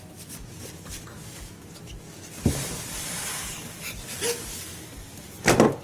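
Scuffling and knocking inside a large cardboard box as someone climbs around in it, with rustling in between: a sharp knock about two and a half seconds in, then a second of rustling, and a louder thump and scuff near the end.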